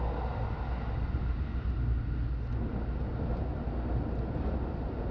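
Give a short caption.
Electric commuter train running at speed, heard from inside the passenger car: a steady low rumble of wheels on the rails.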